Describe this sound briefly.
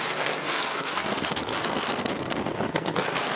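Wind rushing over the microphone of a camera carried on a moving motorbike, with many small crackles from the buffeting.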